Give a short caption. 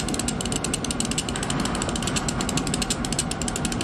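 Freight train rolling past, its wheels making a rapid, continuous clicking and clattering over the rails.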